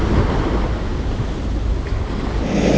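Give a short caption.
Waves washing against a rocky shore, with wind buffeting the microphone.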